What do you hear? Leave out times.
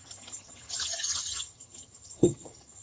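Metal spoon stirring a wet tomato and onion mixture in a pan: scattered light knocks and scrapes against the pan with soft squelching.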